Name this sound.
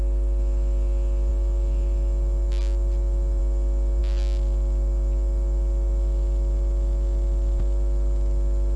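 mains hum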